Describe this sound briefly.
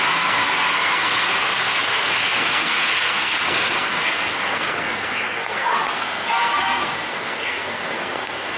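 Light rail trains and wet-street traffic in the rain.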